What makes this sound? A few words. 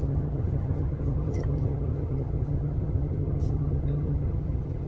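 car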